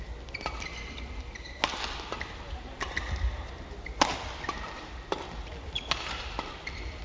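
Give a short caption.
Badminton rally.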